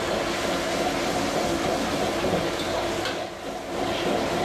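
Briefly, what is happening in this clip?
Steady roar of a gas wok burner with sauce sizzling and bubbling in a steel wok.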